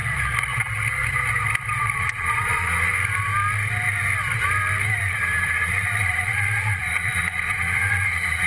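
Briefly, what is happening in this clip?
Redline Revolt off-road buggy's engine running while driving a dirt track, its pitch rising and falling with the throttle, with a few knocks from bumps.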